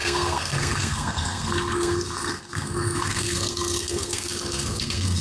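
Hot cooking water and boiled pasta poured from a steel pot into a stainless-steel mesh strainer, the water splashing and draining through the mesh in a steady rush.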